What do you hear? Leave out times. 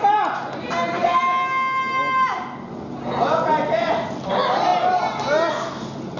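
Shouts and calls from the wrestlers and the crowd in an arena, including one long held shout.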